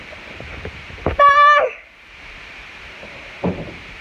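A child's high shout or squeal, held on one steady pitch for about half a second, comes about one and a half seconds in. A short, lower sound follows near the end.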